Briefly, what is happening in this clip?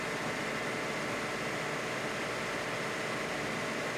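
Four sharp metal knocks as a crowning tool is fitted and tightened in a lathe chuck.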